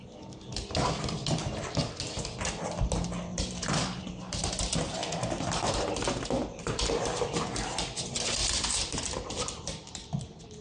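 A dog's claws clicking and scrabbling on a hard wooden floor as it plays with a ball, in quick irregular runs of clicks that are busiest in the middle and thin out near the end.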